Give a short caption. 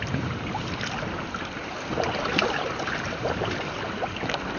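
Choppy lake water lapping against a fishing boat's hull: a steady, faint wash with scattered small slaps.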